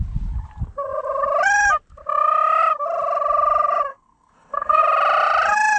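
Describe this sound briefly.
Sandhill cranes calling.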